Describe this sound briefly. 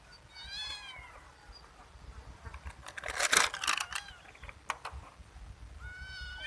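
Stray kittens meowing on and off.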